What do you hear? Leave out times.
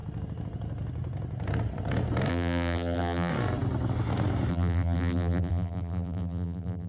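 Motorcycle engines running and being revved in rising and falling sweeps.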